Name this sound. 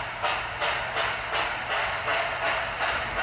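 model train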